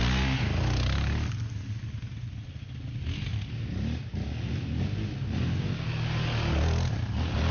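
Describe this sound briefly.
Yamaha Raptor 700R ATV's single-cylinder four-stroke engine, fitted with a Monster aftermarket exhaust, revving up and easing off again and again while riding a dirt trail, its pitch rising and falling several times.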